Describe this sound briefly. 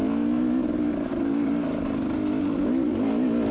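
Enduro dirt bike engine revving up and down as the throttle is opened and closed while riding, with frequent short knocks.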